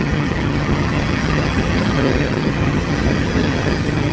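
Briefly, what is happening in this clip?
Freight train cars (covered hoppers and boxcars) rolling past: a steady rumble of steel wheels on rail, with faint steady high ringing tones from the wheels.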